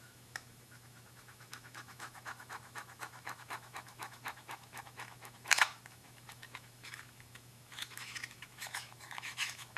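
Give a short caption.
Pressed eyeshadow being scraped and pried out of its pans with a metal tool: irregular scratching and crumbling of the powder, with clicks and taps of the tool against the metal and plastic pans.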